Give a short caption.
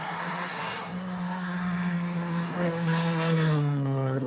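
Suzuki Swift rally car's four-cylinder engine at full throttle on a tarmac rally stage. The note climbs steadily through each gear and drops at each upshift or lift for a corner, several times over. The engine note jumps abruptly a few times.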